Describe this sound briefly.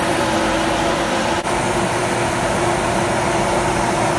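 Kitchen range hood exhaust fan running steadily, a constant hum over a whoosh of air moving through its foil-taped metal duct.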